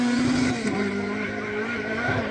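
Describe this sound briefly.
Rally car engine at high revs.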